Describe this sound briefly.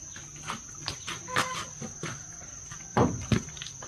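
Chickens clucking over a steady high-pitched whine.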